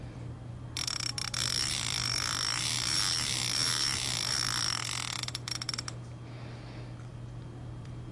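Daiwa 2021 Zillion SV TW baitcasting reel's drag clicker buzzing as the drag slips, a fast continuous clicking with a steady high ring in it. It starts about half a second in with a few separate clicks, runs for about five seconds and stops with a few more clicks.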